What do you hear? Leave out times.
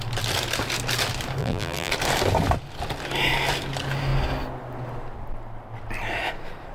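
Plastic garbage bags and salvaged items being grabbed and handled, with rustling and knocking in bursts.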